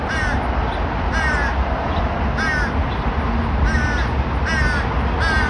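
Crows cawing: about six short, slightly falling caws spaced roughly a second apart, the repeated begging calls of a fledgling crow being fed by its parent. A steady low rumble runs underneath.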